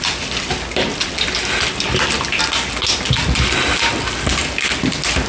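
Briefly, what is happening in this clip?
Silicone spatula stirring a wet mix of melted butter, beaten eggs, chopped onion and celery in a stainless steel mixing bowl: soft irregular squishing and scraping with many light clicks.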